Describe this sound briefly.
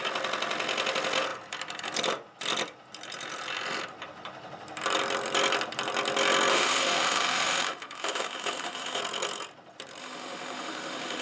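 A wood lathe spinning a square wood blank while a straight-blade chisel cuts into it, making a scraping hiss.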